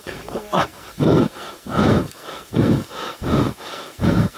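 A person breathing hard in quick, ragged breaths, about six in a row, as a rider does who has just crashed a motorcycle and is walking back to it.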